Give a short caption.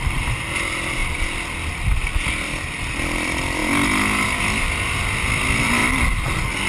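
Dirt bike engine revving up and down through the gears under hard acceleration.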